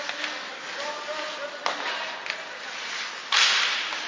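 Sounds of ice hockey play in an echoing rink: players' voices calling, a few sharp clacks of sticks and puck, and near the end a short, loud hissing scrape on the ice.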